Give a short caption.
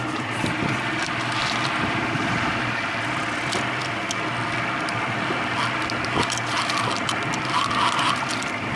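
Boat engine idling steadily, with scattered small clicks and knocks over it.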